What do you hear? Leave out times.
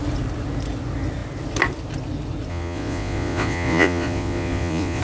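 Honey bees humming steadily around a wild comb being harvested, broken by several sharp clicks and knocks.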